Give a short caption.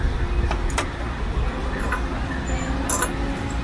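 Scattered light clicks and clinks, about a dozen at irregular intervals, as glass sugar dispensers with metal lids and a silver-plated bowl are picked up and set down on glass shelves, over a low rumble.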